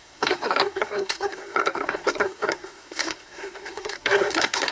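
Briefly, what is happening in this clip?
A fish finder transducer's mounting nut being screwed by hand onto its threaded stem inside a bait boat hull.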